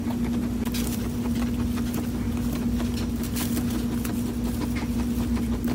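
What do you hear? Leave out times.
Guinea pigs moving about in hay and pulling at and chewing hay, heard as scattered soft rustles and small clicks, over a steady low hum.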